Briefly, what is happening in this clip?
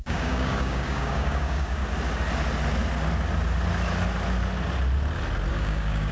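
Road traffic: car engines running and passing on a street, with a steady low rumble throughout.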